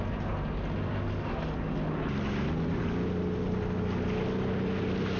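Sea-Doo Fish Pro jet ski's engine running at speed on the water, its pitch rising a little about two seconds in. It breaks off suddenly for a moment near the end.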